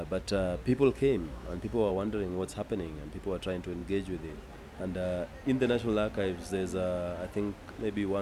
GoDown Art Centre, South B, Nairobi, Kenya - What culture are we talking about...?
… I had been starting the recording somewhere in the middle of talking to Jimmy, so here Jimmy describes Ato’s performance in more detail…
11 May 2010